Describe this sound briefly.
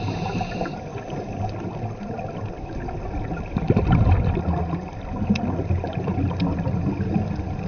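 Scuba breathing heard underwater through a regulator.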